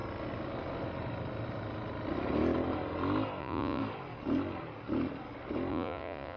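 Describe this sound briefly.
Dirt bike engine recorded on board while riding a rough trail.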